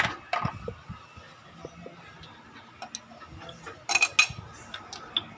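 Scattered metallic clicks and clinks of tools and engine parts being handled during timing-belt work: two sharp taps near the start, small ticks in between, and a quick cluster of clinks a little after four seconds in.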